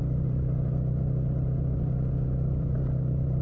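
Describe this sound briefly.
Yamaha MT-07's 689 cc parallel-twin engine running steadily while cruising in fourth gear.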